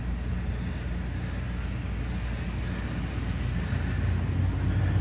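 A steady low mechanical hum, growing slightly louder about four seconds in.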